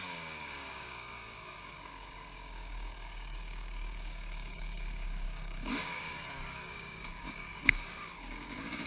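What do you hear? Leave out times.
1996 Honda CR250's two-stroke single-cylinder engine being ridden hard, revving up through the gears and dropping back between shifts.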